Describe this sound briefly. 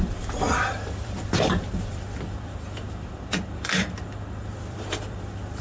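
Scattered clicks and knocks of rim protectors being clipped onto a motorcycle alloy wheel rim and tools being handled.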